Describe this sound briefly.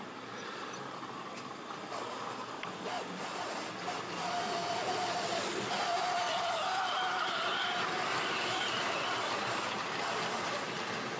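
Model railway train running on the track, its small electric motor and its wheels on the rails making a steady rumbling whirr.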